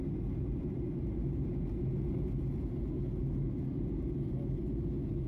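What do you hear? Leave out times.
Steady jet airliner cabin noise on descent: the constant low rumble of engines and airflow heard through the fuselage, with a faint steady whine above it.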